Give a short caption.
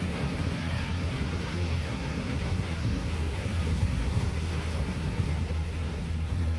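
Steady wind rumble on the microphone over the even wash of surf breaking on a sandy beach.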